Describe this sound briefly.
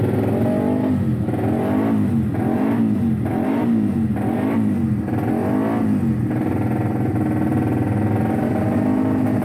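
Race-tuned Yamaha MX King single-cylinder four-stroke engine, revved on the stand through an open racing exhaust. It is blipped over and over.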